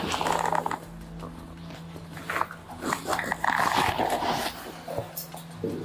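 A person's wordless vocal sounds, rough and guttural, in two stretches: one at the start and one past the middle. Under them runs a steady low hum.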